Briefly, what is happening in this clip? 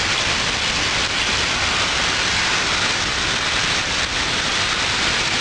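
Marinated chicken leg pieces sizzling steadily as they fry in hot oil in a nonstick frying pan.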